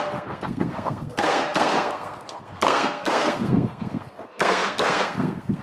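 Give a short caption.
Rapid pistol fire from a CZ Shadow 2 with a red-dot optic, shots mostly in quick pairs, each with a short echoing tail, and brief pauses between strings as the shooter moves from target to target.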